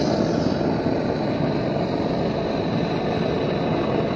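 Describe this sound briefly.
An engine running steadily at idle, a constant drone that holds the same level throughout.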